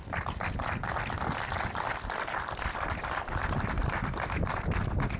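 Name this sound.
applause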